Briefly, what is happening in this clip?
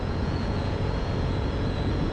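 Motorcycle riding along at road speed, engine running with rushing wind on the microphone.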